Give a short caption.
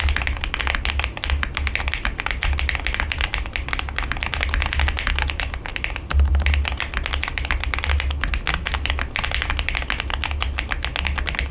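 Fast, continuous typing on a Zoom65 mechanical keyboard with stock JWK switches and all foams fitted, a rapid stream of key clicks with a deep undertone.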